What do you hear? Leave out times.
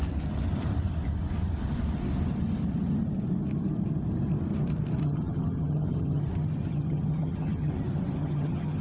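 Automatic car wash equipment heard from inside the car's cabin.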